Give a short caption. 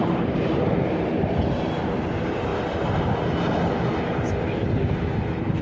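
Airbus A320 jet engines during the landing rollout on the runway.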